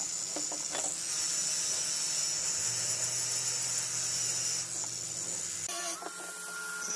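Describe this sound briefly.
Angle grinder running with its abrasive disc grinding the cut metal edge of a piece of an old frying pan.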